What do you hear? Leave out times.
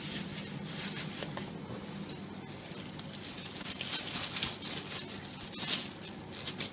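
Thin disposable plastic glove crinkling and rustling in quick strokes as it is pulled onto a hand.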